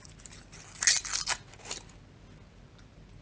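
A chocolate's wrapper crinkling and tearing as it is opened, with a short crackly burst about half a second in.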